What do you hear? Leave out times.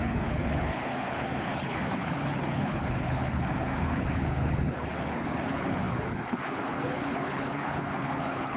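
Heavy diesel earthmoving machinery running loudly and continuously, chiefly a Shantui crawler bulldozer working close by, its deep engine note shifting several times.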